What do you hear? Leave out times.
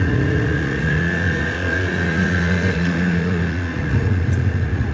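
Mazda MX-5 Miata (NB) inline-four engine, heard from inside the cabin while driven hard on a race track, its revs rising and falling through gear changes and corners.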